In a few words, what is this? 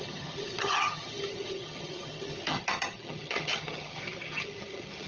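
spoon and pan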